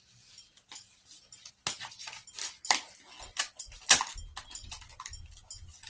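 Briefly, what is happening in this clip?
Paper and cardboard packaging being handled: scattered rustles and sharp crackles, with a few louder snaps.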